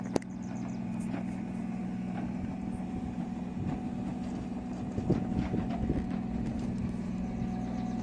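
Kubota RTV 900 utility vehicle's three-cylinder diesel engine running steadily as it tows a chicken tractor over grass. A sharp click comes just after the start, and a few irregular knocks and rattles follow around the middle.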